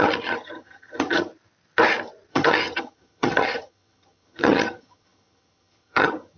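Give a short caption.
Kitchen knife cutting tomatoes on a cutting board: about twenty separate sharp chops at an uneven pace.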